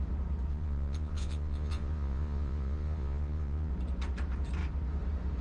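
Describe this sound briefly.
Semi truck's diesel engine running steadily as the truck drives off, with a few faint clicks.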